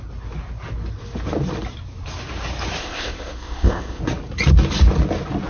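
Rustling, scraping and light clicks of belongings being handled and sorted, with a dull thump a little after four and a half seconds in, followed by a smaller one; the thump is the loudest sound.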